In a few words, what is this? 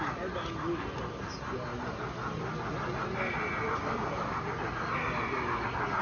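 toy train motor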